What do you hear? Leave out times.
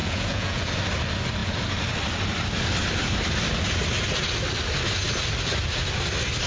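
Norfolk Southern freight train of open-top coal hopper cars rolling past, with steady wheel-and-rail rumble and clatter and faint wheel squeal.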